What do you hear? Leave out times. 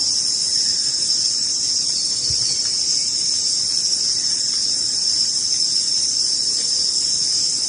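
Steady night-time chorus of crickets or other insects, an unbroken high-pitched chirring.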